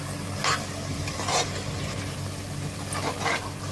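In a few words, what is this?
stirring pot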